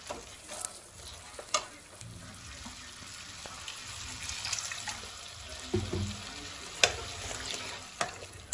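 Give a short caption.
Pan of kofta curry gravy simmering on the stove: a faint steady sizzle with a few sharp ticks scattered through it.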